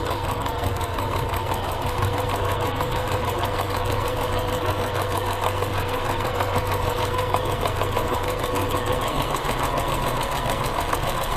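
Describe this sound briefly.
Domestic sewing machine fitted with a walking foot, running at a steady fast stitch as it machine-quilts straight lines through fabric and foam interfacing.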